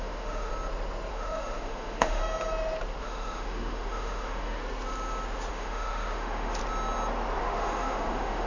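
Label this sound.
backup alarm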